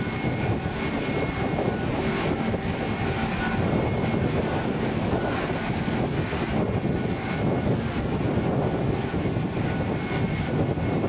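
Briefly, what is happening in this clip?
A steady engine drone with a faint high whine over it, running evenly throughout.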